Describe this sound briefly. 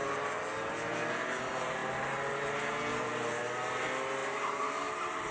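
Several racing go-karts' small two-stroke engines circulating on track, their overlapping whines rising and falling in pitch as they accelerate and lift off through the corners.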